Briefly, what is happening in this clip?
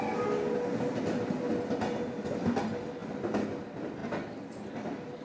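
WAP7 electric locomotive of the Indian Railways running past at the head of a passenger train.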